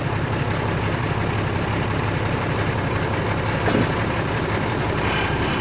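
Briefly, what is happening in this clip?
Mercedes-Benz Unimog 406 diesel engine running steadily at low revs in super crawl gear.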